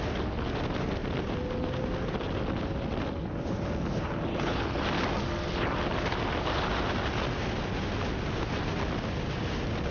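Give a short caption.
Steady wind noise buffeting the microphone over a running vehicle engine. The engine hum holds a nearly constant pitch throughout.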